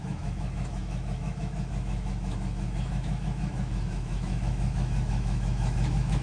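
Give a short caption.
1986 Oldsmobile Cutlass 442's V8 idling steadily with an even, low rumble.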